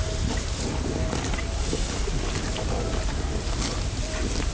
cows chewing grass in Vorumaa